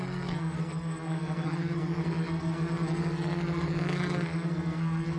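Electric motors and propellers of a model aircraft carrying the camera, heard from on board as a steady hum. The pitch shifts slightly a little past halfway.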